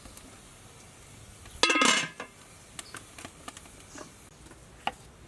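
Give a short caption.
Kitchen knife and cleaver cutting on a wooden chopping board.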